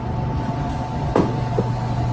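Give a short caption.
Steady background hum.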